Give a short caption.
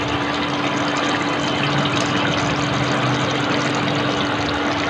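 Chicken curry bubbling steadily in oil in a pan on a medium flame, a constant fine crackle of small bubbles over a steady low hum.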